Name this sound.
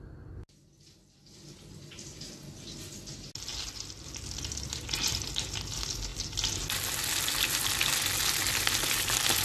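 frying pan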